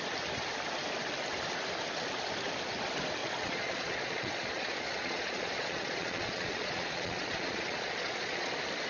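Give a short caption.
Water rushing and splashing steadily over rocks at a lake's edge.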